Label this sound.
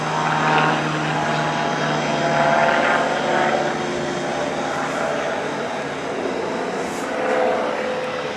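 engine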